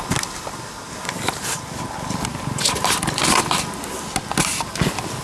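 Irregular crackling, rustling and clicking of a cat brushing and rubbing against the camera, loudest about three seconds in.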